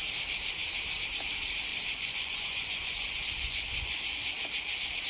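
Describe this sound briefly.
Steady high-pitched insect chorus that runs without a break.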